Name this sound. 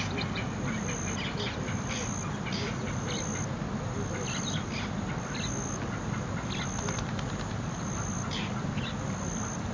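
insect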